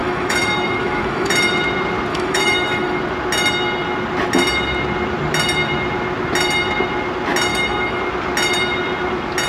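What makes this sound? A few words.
crossing bell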